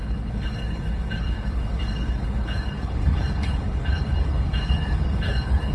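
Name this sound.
crossing bell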